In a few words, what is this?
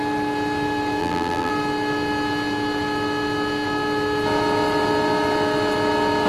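planer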